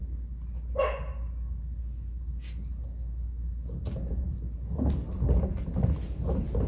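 A dog barks once about half a second in. From about four and a half seconds in comes an irregular clatter, the hoverboard's wheels rolling over the wooden deck boards, over a steady low rumble.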